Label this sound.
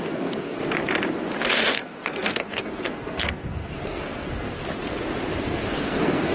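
waves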